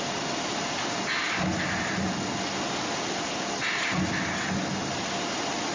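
Salmon-processing machinery, a Ryco header feeding a transfer conveyor, running with a loud steady rushing noise. A brief louder pulse comes three times, about every two and a half seconds.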